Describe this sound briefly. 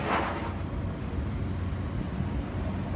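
Chengdu J-10 fighter jets' engines roaring as they fly a display overhead.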